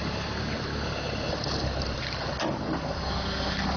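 Caterpillar wheel loader's diesel engine running steadily, with a single sharp knock about two and a half seconds in.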